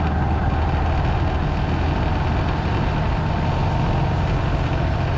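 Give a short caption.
Motorbike engine and road noise heard from a bike-mounted action camera while riding through city traffic, running steadily with small shifts in engine note.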